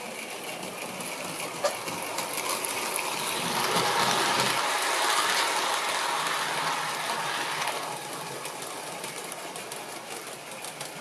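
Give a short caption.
OO gauge model train, a Bachmann V3 tank locomotive with a rake of coaches, running on the layout, its wheels on the rails making a steady running noise.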